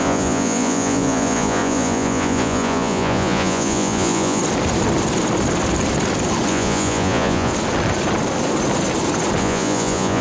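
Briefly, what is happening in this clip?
Chinese Navy helicopter hovering low overhead.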